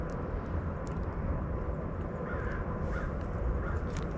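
A steady low rumble with a few faint bird calls about halfway through.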